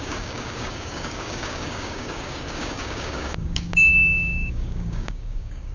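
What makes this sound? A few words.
ding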